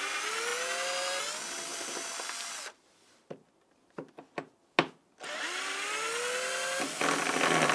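Power drill running in two bursts of about three seconds, its pitch rising as it spins up each time, with a few sharp clicks in the pause between.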